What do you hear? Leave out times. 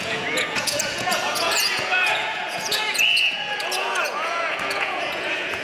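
Basketball game sounds in an echoing gym: a basketball bouncing and hitting on a hardwood court, sneakers squeaking, and players and spectators calling out and talking throughout.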